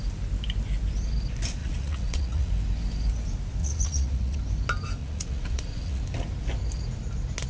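Small open wood fire crackling under an empty wok: scattered sharp pops and snaps over a steady low rumble, with faint short bird chirps now and then.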